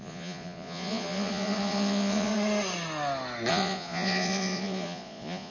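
Small 50cc two-stroke kids' dirt bike engine revving as it rides the track: the pitch climbs and holds high, falls away about two and a half seconds in as the throttle is shut, then rises sharply and holds again with short dips.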